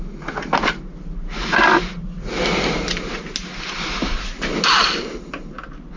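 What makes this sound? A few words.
electric screwdriver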